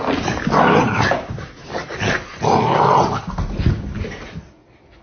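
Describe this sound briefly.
Pomsky vocalizing in several loud bursts while playing with a moving toy.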